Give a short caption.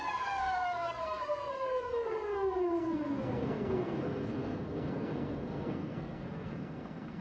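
Corporate jet APU spooling down after a failed start.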